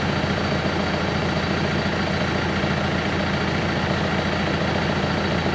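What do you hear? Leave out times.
A level-crossing warning bell ringing without a break while the barriers are down, a sign that the crossing is closed for an approaching train.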